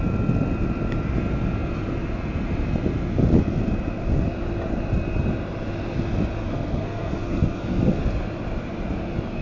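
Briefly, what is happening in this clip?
Steady low rumble of a moving vehicle with wind on the microphone and a faint steady whine.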